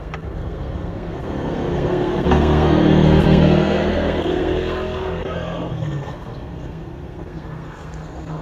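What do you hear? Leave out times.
Honda motor scooter's engine running as it rides along a street, with wind and road noise.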